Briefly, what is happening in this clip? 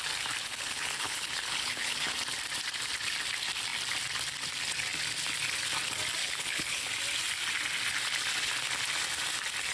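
Marinated milkfish frying in hot oil in a pan: a steady, dense sizzle with fine crackling.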